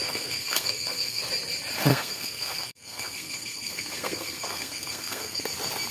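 Insects chirring in a steady, high-pitched drone, with irregular footsteps and rustling in dry leaf litter on a forest trail. The sound cuts out for an instant about halfway through.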